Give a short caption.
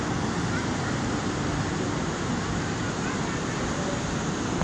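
Beach ambience: a steady low rumble with faint voices of people on the beach.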